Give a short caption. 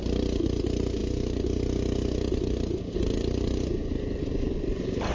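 Small single-cylinder four-stroke go-kart engine running under load while riding off-road.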